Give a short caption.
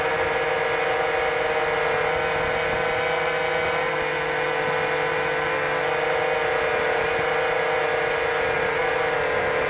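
iFlight Chimera7 Pro 7-inch FPV quadcopter's motors and propellers humming steadily in cruising flight, a droning tone with higher overtones whose pitch wavers only slightly, heard from on board.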